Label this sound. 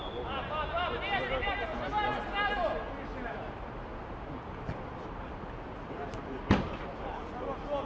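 referee whistle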